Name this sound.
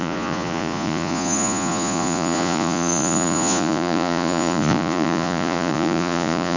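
garbage truck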